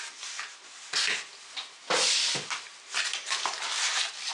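Books and a cardboard box being handled: irregular rustling and scraping with a few light knocks, the loudest a rustling scrape about two seconds in.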